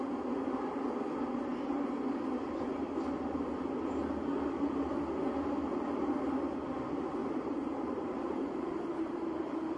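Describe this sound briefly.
An older-type Milan Metro train running at speed through a tunnel, heard from inside the carriage.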